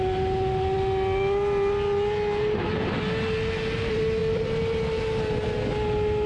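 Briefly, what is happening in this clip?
Onboard sound of a 600cc racing motorcycle engine running high in its revs at racing speed.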